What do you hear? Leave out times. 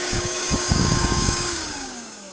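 SilverCrest 12 V cordless wet & dry handheld vacuum cleaner running at full speed with a steady motor whine.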